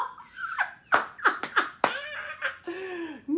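A woman's voice laughing and exclaiming in mock shock. In the middle come about four sharp slaps, roughly a third of a second apart. Near the end there is a drawn-out vocal sound.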